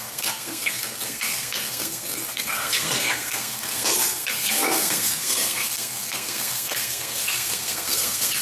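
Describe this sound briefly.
Close-up eating sounds of two people chewing and gnawing clear-stewed beef rib meat off the bone by hand: a steady run of irregular wet smacks and clicks.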